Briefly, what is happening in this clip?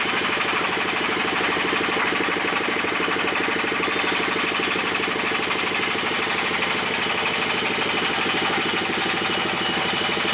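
Belt-driven sawmill band saw running steadily as a large log is pushed through the blade.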